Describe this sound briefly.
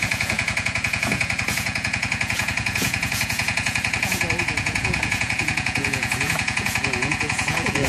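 Gold Konka concentrator's motor running steadily with a fast buzz and a high whine, though the unit is not turning.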